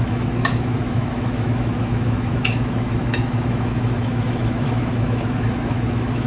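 A man chewing a mouthful of potato salad close to the microphone, with a few sharp mouth clicks about a half, two and a half and three seconds in, over a steady low hum.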